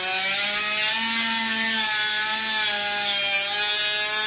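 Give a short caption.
Pneumatic cut-off tool with a small abrasive disc whining as it cuts through a car's front fender, its pitch wavering as the load changes.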